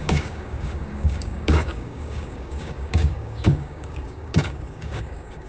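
Metal spoon stirring thin cement slurry in a plastic bucket, with about half a dozen irregular sharp clicks and knocks as it strikes the bucket.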